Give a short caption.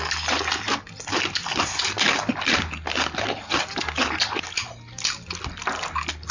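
Close-miked eating: bites into large sausages and chewing, a dense run of crunchy, wet mouth clicks with a few short pauses.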